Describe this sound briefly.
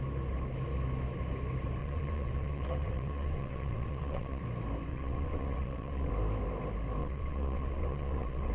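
Nissan Patrol 4x4's engine running steadily as it drives over snow, with the hiss of tyres and wind.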